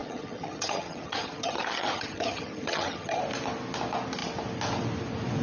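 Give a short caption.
Hard plastic parts of a Bolde Super Processor's citrus-juicer attachment clicking and knocking together as the reamer cone and lid are worked loose and lifted off the juice bowl.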